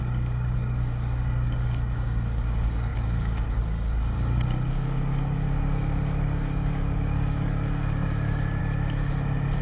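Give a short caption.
Motorcycle engine running steadily at road speed under a continuous rush of road noise.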